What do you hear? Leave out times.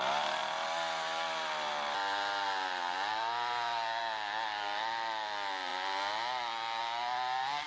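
Gas chainsaw with a long bar cutting into the base of a large tree trunk during a felling cut. The engine runs under load and rises and dips in speed.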